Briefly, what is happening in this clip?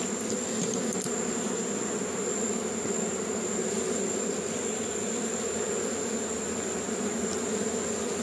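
Honeybees buzzing in a steady, dense hum from a strong colony in an open hive box, with a few faint clicks.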